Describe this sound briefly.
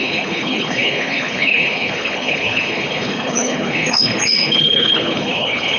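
A branjangan londo songbird singing a continuous run of chirps and trills.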